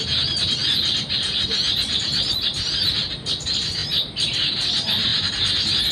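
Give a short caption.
Dense, unbroken chirping and chattering of small birds, a bird-call lure recording played from an MP3 player to draw birds to a trapping set, mixed with wild birds calling back.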